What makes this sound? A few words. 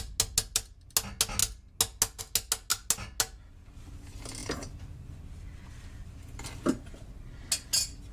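hammer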